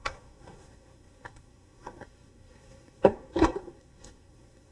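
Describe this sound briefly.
Socket wrench working the brake caliper bolts and the steel caliper being worked off its mounting: bursts of rapid clicking and metal-on-metal clinks in several separate spells.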